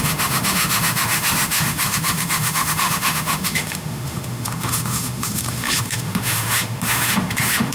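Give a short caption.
Fast back-and-forth rubbing of a folded pad over cardstock, smoothing freshly glued paper down onto a chipboard album cover.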